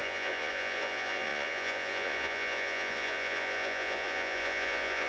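Class 50 diesel locomotive's English Electric 16-cylinder engine running steadily as the locomotive moves past, with some rattle.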